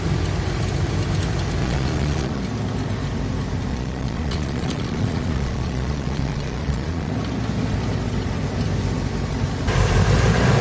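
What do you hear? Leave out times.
Tractor engine running steadily as it drives a locally built, tractor-mounted snow blower, with the steady rush of the blower throwing snow.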